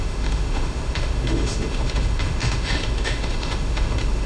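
Computer keyboard typing: irregular keystrokes with uneven gaps, one sharper stroke near the end.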